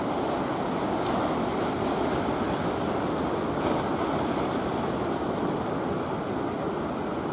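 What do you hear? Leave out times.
Big ocean waves breaking onto the beach.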